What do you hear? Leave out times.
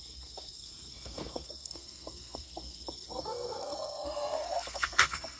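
Chickens vocalising.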